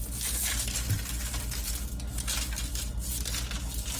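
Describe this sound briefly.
Dry crackling patter of seasoning being shaken onto butternut squash halves on a parchment-lined baking sheet, in short spells of quick ticks.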